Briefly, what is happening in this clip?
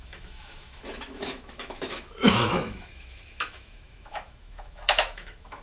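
Scattered metallic clicks, clinks and knocks of hand tools and bicycle parts being handled during work on a bicycle's rear wheel.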